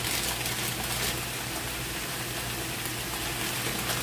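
Stir-fry of pork, onions and bean sprouts sizzling in a hot pan: a steady hiss dotted with small crackles.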